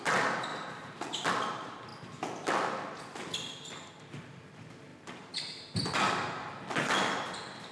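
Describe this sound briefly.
Squash rally.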